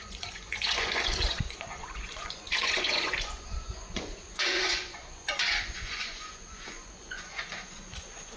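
Water splashing and sloshing in a metal basin as dishes and spoons are washed by hand, with a couple of sharp knocks of utensils against the basin about halfway through.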